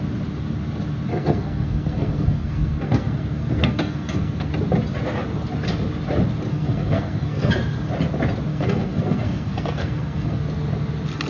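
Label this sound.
bulldozer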